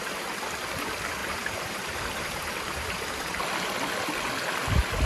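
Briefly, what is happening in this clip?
Small rocky stream running over stones: a steady rush and babble of water.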